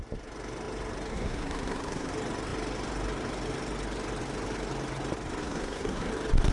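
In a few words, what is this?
machine noise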